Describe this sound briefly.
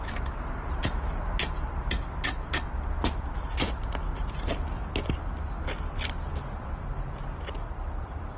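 Steel shovel blade digging into stony soil, striking rocks.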